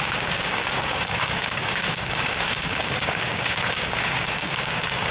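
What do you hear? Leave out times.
A burning chalet crackling with frequent sharp pops over a rushing noise.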